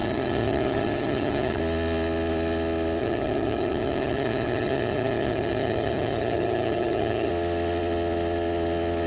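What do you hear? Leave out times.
Two-stroke Stihl MS 460 chainsaw engine driving a motorized bicycle, running steadily at cruising throttle with its pitch drifting gently up and down.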